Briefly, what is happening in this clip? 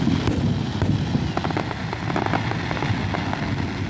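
Aerial fireworks display: irregular booms of shells bursting.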